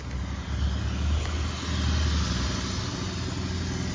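BMW X7 xDrive50i's twin-turbo V8 idling, a steady low hum heard from inside the cabin, with a steady hiss of air over it.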